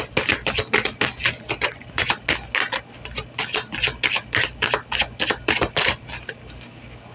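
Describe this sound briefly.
A Kipper card deck being shuffled by hand.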